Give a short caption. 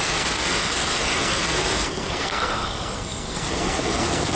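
Long, steady breaths blown into a smouldering tinder bundle to coax a hand-drill friction-fire ember into flame.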